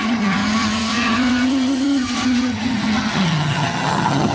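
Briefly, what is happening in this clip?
Renault Mégane coupé rally car's engine at high revs at racing speed.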